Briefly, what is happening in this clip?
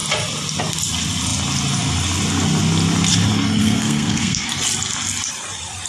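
Chicken pakoda batter deep-frying in hot oil in a kadai.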